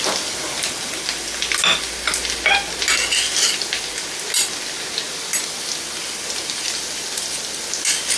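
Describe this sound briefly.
Metal ladle and fork clinking and tapping against a plate while spaghetti is served: a scatter of light, sharp clicks.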